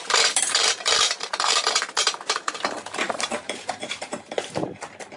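Crumbly slime being kneaded and squeezed by hand, a dense run of crackling, squelching pops. It cuts off suddenly near the end.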